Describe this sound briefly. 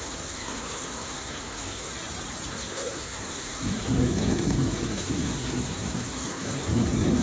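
Heavy rain and wind from the back end of a tornado: a steady downpour.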